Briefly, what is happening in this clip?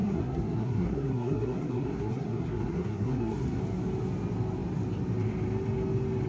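SDLG wheel loader's diesel engine running steadily as the machine drives, a constant low drone with a steady whine over it, heard close up from on board.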